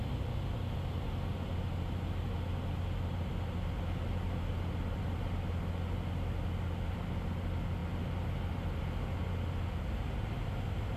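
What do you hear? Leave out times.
Steady drone of an airplane's engines and propellers heard inside the cabin, a loud low hum with rushing air noise over it.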